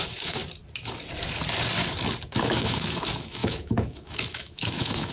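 Strings of beads and metal chains clicking and rustling against each other as hands rummage through a pile of costume jewellery.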